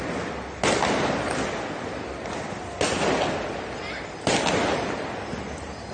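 Firecrackers exploding: three sharp, loud bangs about one and a half to two seconds apart, each followed by an echo.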